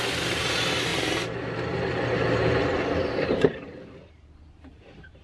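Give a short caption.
Sandpaper held against a wooden mallet handle turning on a wood lathe: a steady hiss over the hum of the lathe motor.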